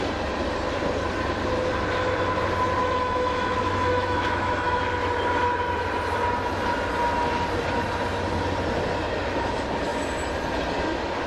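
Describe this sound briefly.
Freight cars of a Canadian Pacific mixed freight train (boxcars and tank cars) rolling past on steel wheels, a loud, steady rumble.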